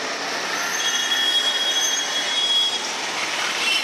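Busy street traffic: a steady mix of auto-rickshaw and other vehicle engines, with a high, thin steady tone sounding from about a second in to about three seconds in.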